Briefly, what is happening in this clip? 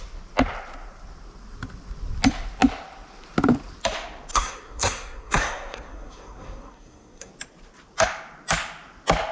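Hammer driving nails into wooden boards to nail together a small box.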